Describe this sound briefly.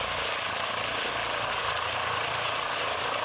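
Eurocopter EC155 (Airbus H155) helicopter with its twin turboshaft engines, main rotor and Fenestron tail rotor running on the ground.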